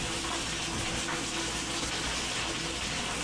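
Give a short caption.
Chicken thighs frying in a skillet: a steady sizzle with small pops and crackles.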